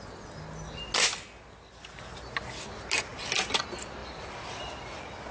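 Mercury Chili Edge .177 air rifle fired once about a second in, a single sharp crack, followed a couple of seconds later by a few lighter, quicker clicks.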